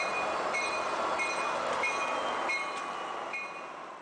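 Tri-Rail commuter train's diesel locomotive pulling into the platform, with the rumble of engine and wheels under a bell ringing about once every 0.7 s. The sound fades away near the end.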